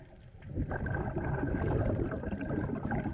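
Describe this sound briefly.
Scuba diver breathing through a regulator underwater.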